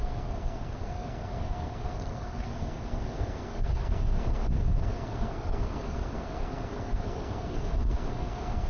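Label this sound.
wind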